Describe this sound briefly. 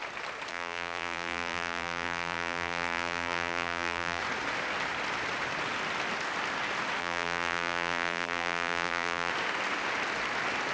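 Concert audience applauding.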